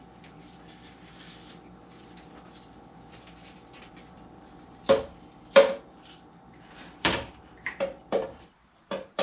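Irregular metallic clanks and knocks, about a dozen, starting about four and a half seconds in, two of them loud: an aluminium intake manifold and hand tools knocking on the engine as the manifold is set in place and fastened.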